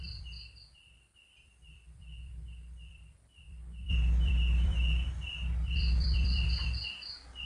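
Night-time animal chirping: a steady train of short chirps at one pitch, about two a second, joined near the start and again near the end by a higher, faster series of chirps. A low rumble swells up through the second half and is the loudest sound.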